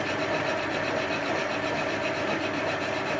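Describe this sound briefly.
Metal lathe running steadily while an indexable carbide boring bar takes a fine-feed cut inside a steel bore.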